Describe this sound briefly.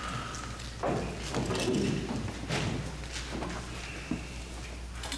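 Footsteps and scattered knocks on a wooden stage floor, echoing in a hall.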